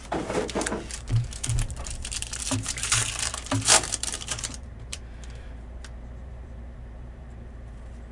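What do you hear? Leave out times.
Trading-card hobby box and pack being opened by hand: scattered clicks and taps of cardboard and plastic being handled.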